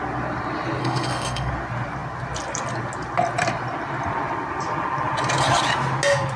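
Metal ladle clinking against the pots while scooping and pouring liquid: a few light clinks a little past halfway, and one sharp, louder clink near the end.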